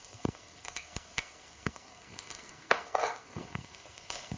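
Spoon clicks and knocks against a pan and a small container as tomato paste is added to minced lamb frying in a stainless steel pan and stirred in, with a louder clatter about three seconds in. A low sizzle of frying runs underneath.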